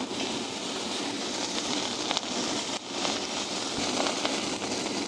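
Beef sizzling on a hot grill pan: a steady hiss with small pops and crackles.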